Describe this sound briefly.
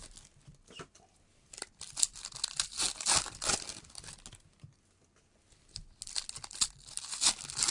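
Foil trading-card pack wrappers being torn open and crinkled in the hands. The crackling comes and goes.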